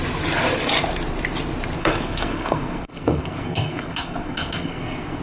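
Wooden spatula stirring thick dal in an aluminium pressure cooker: soft, wet squelching and scraping, with a few light knocks in the second half.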